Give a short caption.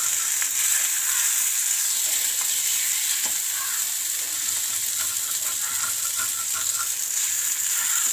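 Mashed rui fish filling frying in a little oil in a pan, sizzling steadily as it is stirred and scraped with a wooden spatula.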